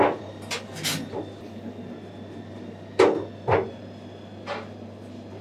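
Wooden rolling pin working a stuffed paratha on a floured steel counter: a series of short, sharp knocks and taps, the loudest a little past three seconds in, over a steady low hum.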